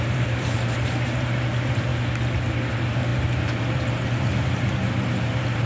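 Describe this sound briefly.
Wind blowing through trees and fallen leaves outside a window screen: a steady rushing noise over a constant low hum.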